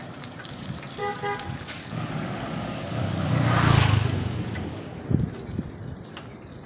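Two short horn beeps about a second in, then a motorbike or scooter passing close, its engine and tyre noise swelling to a peak about three and a half seconds in and fading away. A thin high tone lingers for a couple of seconds after it passes.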